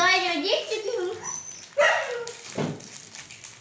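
Girls' wordless, high-pitched squealing voices: a long, wavering cry in the first second and a shorter one about two seconds in.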